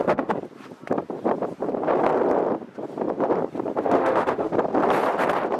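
Strong wind buffeting the camera microphone: loud, uneven rushing noise that surges and drops in gusts, briefly easing about a second in and again near three seconds.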